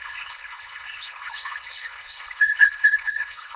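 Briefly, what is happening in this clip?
Birds chirping and calling over a steady trickle of running water.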